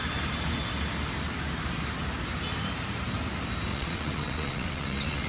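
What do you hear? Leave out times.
Outdoor ambience of steady low traffic rumble with faint voices.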